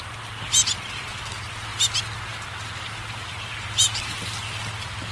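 A bird gives three short, high-pitched calls about a second or two apart, over a steady low hum and a constant background hiss.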